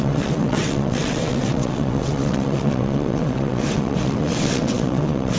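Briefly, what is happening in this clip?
Ink-loaded Chinese painting brush dragged across paper: a few soft swishes over a steady low room hum.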